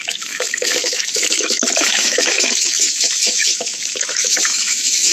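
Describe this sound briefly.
Mallard ducks dabbling in a water bowl: a rapid, irregular wet clatter and splashing of bills working the water, mixed with duck quacks.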